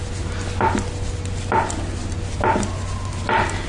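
Knitting needles clicking against each other as stitches are worked, one sharp click about once a second.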